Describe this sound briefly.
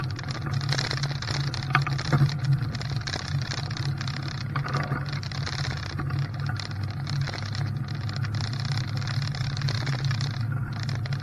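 Steady low drone of a moving vehicle, engine and road noise running on without a break.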